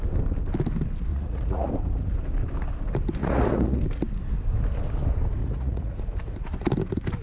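Wind buffeting the camera microphone as it moves fast down a dirt trail, with frequent rattling clicks and knocks from the rough ground, and a louder rushing burst about halfway through.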